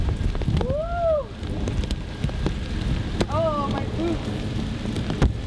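Steady rain noise with heavy rumble on the microphone and clicks of brush and footsteps on the wet trail. Two short wavering cries rise and fall, about a second in and about three and a half seconds in.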